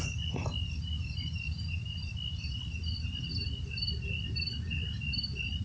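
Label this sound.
cricket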